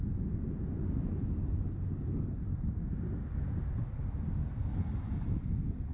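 Steady wind rumble buffeting the microphone of a camera on a moving bicycle, with road traffic passing alongside and a slight swell near the end as a truck comes by.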